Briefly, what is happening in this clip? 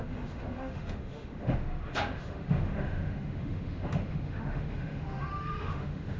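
Steady low rumble of a heritage railway carriage running slowly along a station platform, heard from inside the carriage, with a few sharp knocks.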